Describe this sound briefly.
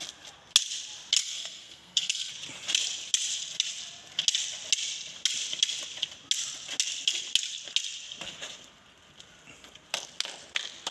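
Wooden fighting sticks clacking against each other in repeated sharp knocks.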